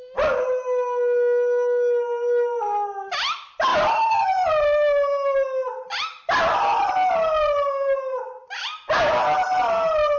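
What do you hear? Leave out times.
A dog howling over and over.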